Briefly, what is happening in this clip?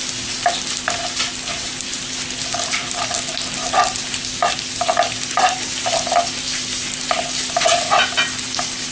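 Knife dicing cooked chicken breast on a plastic cutting board.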